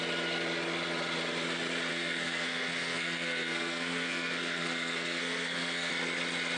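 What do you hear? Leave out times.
Ventrac 4520Z compact tractor's engine running steadily with its KC180 stump grinder attachment.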